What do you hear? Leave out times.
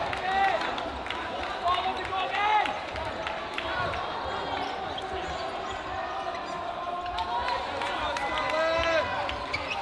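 Busy echoing sports-hall sound of dodgeball play: balls thudding and bouncing on the hardwood court, short sneaker squeaks, and players' shouts and voices from around the hall.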